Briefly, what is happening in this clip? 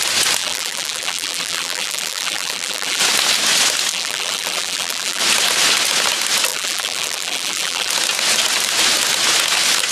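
Hail falling steadily on kale plants and garden soil: a dense, even stream of many small hits.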